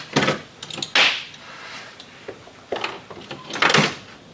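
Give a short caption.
Plastic vapor-barrier sheet from a car door being pulled and crumpled by hand.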